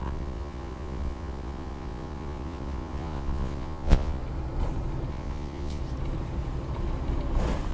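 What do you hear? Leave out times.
Scania OmniCity N230UD double-decker bus heard from inside the lower deck: its five-cylinder diesel engine and drivetrain running with road noise.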